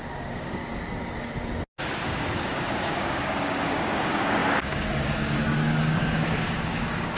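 Car road and engine noise heard from inside the cabin: a steady hiss with a low hum. The sound cuts out completely for a split second about one and a half seconds in, then the same steady cabin noise carries on.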